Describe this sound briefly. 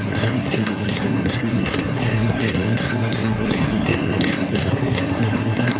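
Ratchet service wrench clicking rapidly and evenly as it turns a king valve stem inward, over a steady machinery hum.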